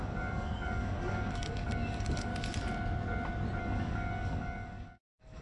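Steady low rumble with a constant thin high-pitched hum and a few light clicks. The sound cuts out for a moment near the end, then the rumble returns.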